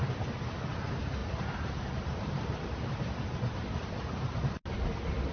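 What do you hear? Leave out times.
Wind buffeting the microphone.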